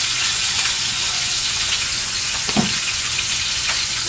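Fish frying in oil in a pan, a steady sizzle. Two short knocks, about two and a half seconds in and again near the end.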